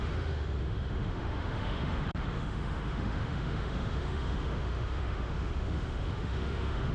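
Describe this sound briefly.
Steady road and traffic noise heard from a moving vehicle, mostly a low rumble. A few brief high toots come through.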